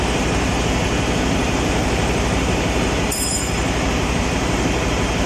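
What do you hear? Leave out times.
Steady engine-room machinery noise: a constant drone with a low hum underneath, unchanging in level.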